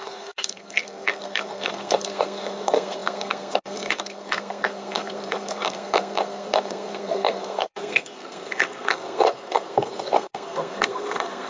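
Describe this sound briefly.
Close-miked biting and chewing of a dry, crumbly pale block.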